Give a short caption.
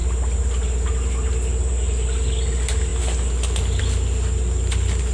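Steady high-pitched drone of forest insects over a low steady hum, with a few faint clicks.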